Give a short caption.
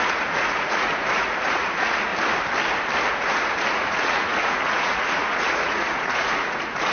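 Concert hall audience applauding.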